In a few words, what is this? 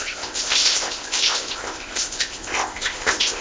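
rain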